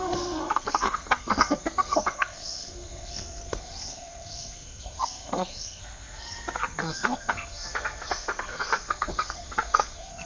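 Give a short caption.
Chickens clucking.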